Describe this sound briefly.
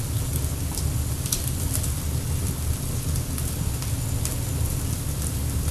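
Wood fire in an open fireplace burning pine cones, pine and holm oak, crackling with irregular sharp pops over a steady low rumble.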